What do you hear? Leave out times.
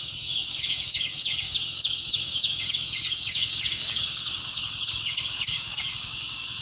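Insects singing in a chorus: a steady high hum.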